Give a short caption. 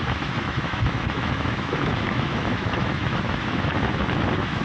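Heavy rain falling steadily.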